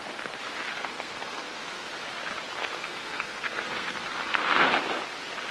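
Steady hiss with faint scattered crackling ticks, and a brief louder rustle about four and a half seconds in.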